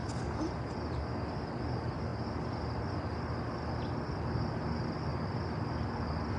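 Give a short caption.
Crickets trilling in one steady, unbroken high-pitched tone, over a low steady rumble of background noise.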